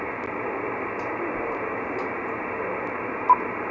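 Icom IC-9700 receiver audio on 70 cm SSB with the external preamp switched off: a steady hiss of receiver noise, with no satellite signal standing out of it. Two short beeps from the radio's touchscreen come near the end, about half a second apart.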